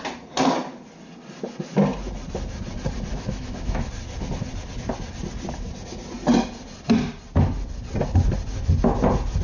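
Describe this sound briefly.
Close rubbing and scraping at a kitchen counter right beside the microphone, with irregular knocks and clinks of kitchen prep.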